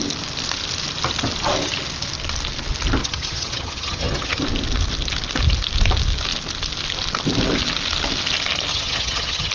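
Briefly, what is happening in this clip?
Fish pieces sizzling in hot oil on a large metal tawa, with a metal spatula scraping and clicking against the pan as pieces are lifted out.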